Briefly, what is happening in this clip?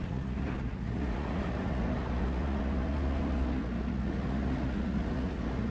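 Ski-Doo 600 ACE snowmobile's three-cylinder four-stroke engine running while riding.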